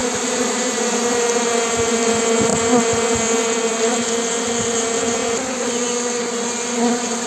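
A dense cloud of uruçu-amarela stingless bees (Melipona) buzzing in a steady drone around the top of an open wooden hive box, the sound of a strong, populous colony. A single sharp click about two and a half seconds in.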